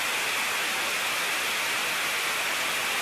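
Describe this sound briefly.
Military jet engine running on a test-cell thrust stand with a steady roar.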